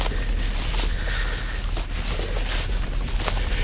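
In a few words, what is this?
insects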